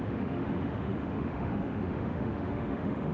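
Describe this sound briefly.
Freight train of covered wagons rolling steadily through a station, the steady noise of its wheels running on the rails.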